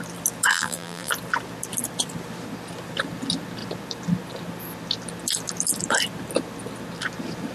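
Chewing gum close to the microphone: irregular soft wet clicks and smacks of the mouth, with a few louder snaps, one about half a second in and two around five and a half seconds in, over a faint steady low hum.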